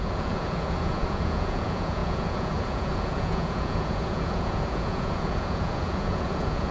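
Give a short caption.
Steady, even flight-deck noise of a Boeing 737-800 in flight: air rushing past the cockpit and the hiss of the air conditioning, with the jet engines underneath.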